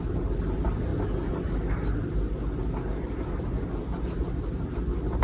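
Paintbrush stroking paint onto a stretched canvas: faint, soft scratchy brushing over a steady low background hum, with one slightly louder stroke near the end.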